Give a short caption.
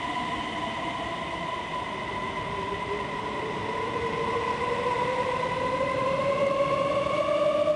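CRH1 electric multiple unit pulling away and accelerating: the whine of its traction motors comes in several tones that slowly climb in pitch.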